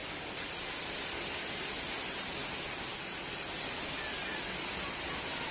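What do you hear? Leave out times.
Heavy rain pouring down onto tiled roofs and a concrete yard: a loud, steady, even hiss.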